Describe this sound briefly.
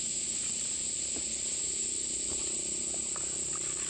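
Insects chirring in a steady, continuous high-pitched drone, with a low hum underneath and a few short clicks.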